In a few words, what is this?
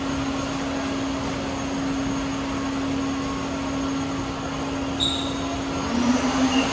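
electric motor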